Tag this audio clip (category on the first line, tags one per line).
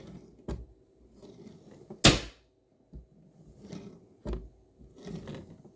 Sound effects > Objects / House appliances
close
foley
open